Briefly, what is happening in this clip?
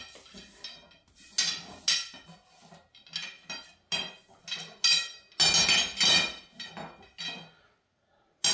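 Powder-coated steel tubes clinking and knocking against each other and on a tile floor as they are handled and laid down: a run of sharp, ringing metal knocks with short pauses between.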